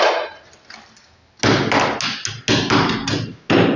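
A hammer striking at a masonry wall in quick repeated blows, about three or four a second, starting one and a half seconds in, with room echo. A short scraping rush comes just before.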